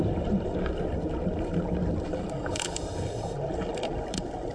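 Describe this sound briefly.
Underwater recording of scuba divers' regulators, with exhaled bubbles rushing out in a few hissing bursts over a steady low rumble.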